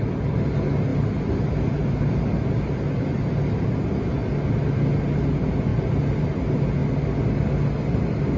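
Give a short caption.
Turboprop engine and propeller of a small commuter plane, heard from inside the cabin in flight: a loud, steady drone with a strong low hum.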